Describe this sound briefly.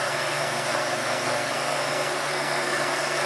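Hair dryer blowing hot air, running steadily with an even rush of air and a constant motor whine.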